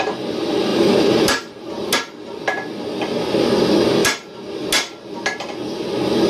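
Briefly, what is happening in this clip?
Hammer blows on a red-hot steel block forged from a tow ball, held on an anvil.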